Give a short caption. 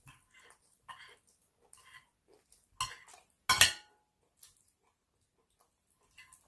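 Knife and spoon scraping and clinking against a plate while cutting chicken, in short irregular strokes.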